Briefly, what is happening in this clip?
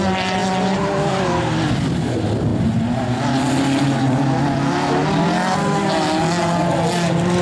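Autocross race cars' engines revving hard on a dirt circuit, the pitch climbing and dropping again and again with gear changes and corners, sometimes two engines overlapping.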